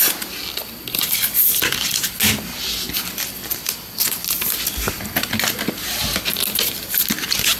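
Crinkling of an opened foil trading-card pack wrapper and the rustle and tapping of cards being handled, in short irregular bursts with light clicks.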